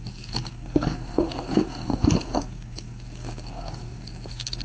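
Foil trading-card packs being handled and pulled out of a cardboard box: a few light knocks and crinkles in the first half, then faint scattered ticks.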